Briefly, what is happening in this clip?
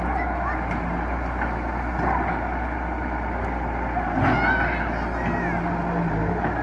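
A Hyundai wheeled excavator's diesel engine runs steadily as the machine drives over rough, muddy ground. A few sharp knocks sound over the drone.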